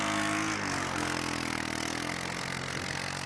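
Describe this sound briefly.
Honda Rubicon 520 ATV engine on Camso X4S rubber tracks.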